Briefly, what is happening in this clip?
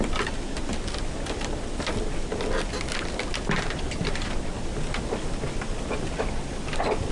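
Footsteps on the wooden planks of a jetty, a string of irregular knocks.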